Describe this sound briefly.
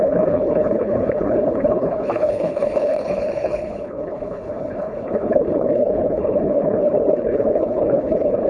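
Underwater sound of a scuba diver breathing through a regulator.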